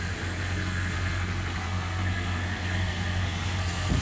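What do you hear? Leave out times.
Truck engine idling steadily, a low even hum.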